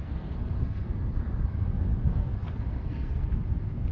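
Wind rumbling on the microphone: a steady low rumble and hiss with no distinct events.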